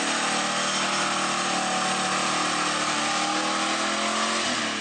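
Land Rover Discovery 1's 3.9-litre V8 held at high revs while its mud tyres spin and throw mud, struggling for grip on a muddy climb; the revs drop near the end.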